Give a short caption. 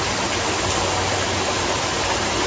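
Steady rush of water from a backyard pool's rock waterfall splashing into the pool.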